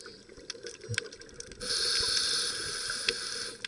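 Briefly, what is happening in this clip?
Scuba diver breathing through a regulator, heard underwater.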